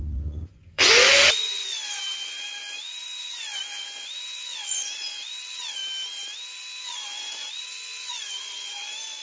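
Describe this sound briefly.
Angle grinder with a thin cut-off disc trimming the edge of a pressed aluminium cap: a steady high motor whine whose pitch dips again and again as the disc bites into the metal.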